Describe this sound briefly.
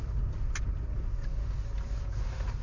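Inside a moving car's cabin: the steady low rumble of engine and road.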